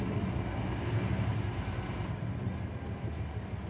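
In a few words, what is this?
bus engine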